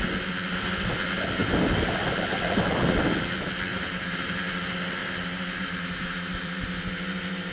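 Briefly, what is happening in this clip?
Multirotor drone's electric motors and propellers heard from its onboard camera, a steady whirring hum whose pitch shifts slightly as the throttle changes.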